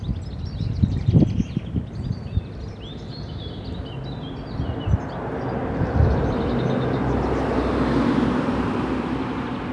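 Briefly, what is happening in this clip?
Birds chirping over an outdoor background.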